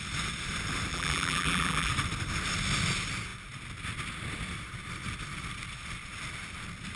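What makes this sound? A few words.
wind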